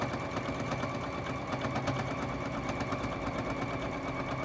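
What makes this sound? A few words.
sewing machine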